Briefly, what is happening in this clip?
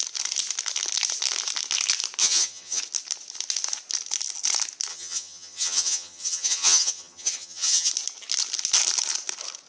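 Foil Pokémon trading card booster pack being crinkled and torn open.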